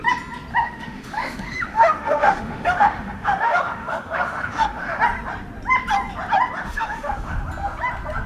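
A pack of Siberian huskies yipping and whining excitedly, many short high calls overlapping. The calls thicken into a dense chorus after about a second and a half.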